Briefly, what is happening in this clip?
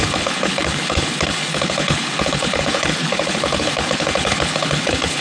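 Drumsticks playing a rudimental snare solo on a rubber practice pad: a dense, steady stream of sharp strokes with louder accented hits and flams (flamacues) at about 95 beats per minute. A steady rush of stream water runs underneath.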